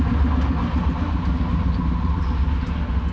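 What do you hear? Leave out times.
A steady low machine hum, with a faint steady whine above it.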